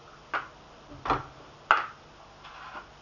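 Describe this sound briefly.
Plastic nutrient bottles and a small plastic measuring cup being handled on a worktop: four sharp knocks and clicks.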